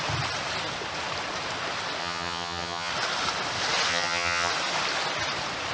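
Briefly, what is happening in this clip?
Steady rushing noise of wind and choppy lake water on a camcorder's built-in microphone.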